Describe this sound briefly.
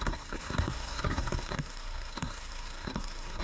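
H73 brass model gas engine running steadily.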